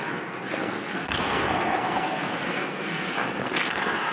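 Ice skate blades and goalie pads scraping and sliding on rink ice close by, a steady rasping rush with a few sharper scrapes and knocks.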